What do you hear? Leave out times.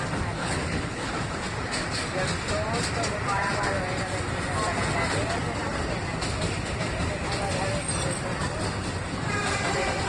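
Kawasaki R188 subway car running on elevated track after leaving a station, with a steady noise of wheels on rail and motors.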